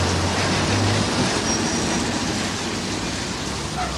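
Street traffic: a car's low engine hum stops about a second in, leaving a steady hiss of road noise that slowly eases.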